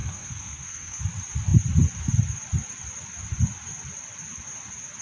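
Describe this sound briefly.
Insects, likely crickets, trilling in one steady high note.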